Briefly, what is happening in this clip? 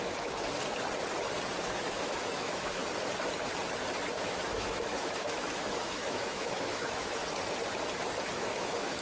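Steady rain falling, an even hiss with occasional sharper drops ticking on a surface.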